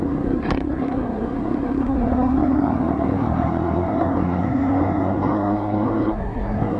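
Dirt bike engine pulling under way, its pitch rising slowly as it gains speed, then easing off near the end. There is a sharp click about half a second in.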